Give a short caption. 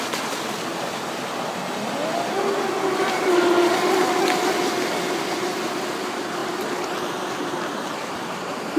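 High-pitched whine of an RC jetski's 2600kv brushless electric motor running at speed.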